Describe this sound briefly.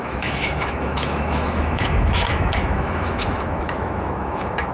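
Aluminium awning legs and their rail fittings clicking and knocking as they are handled, adjusted and snapped into place. Scattered sharp clicks.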